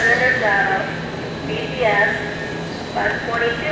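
Indistinct voices of people talking, too unclear to make out words, with one sharp click at the very start.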